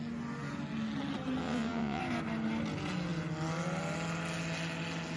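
Four-cylinder sport compact race cars running at speed in close company, several engine notes overlapping. Their pitch shifts up and down near the middle, then settles into a steady lower drone.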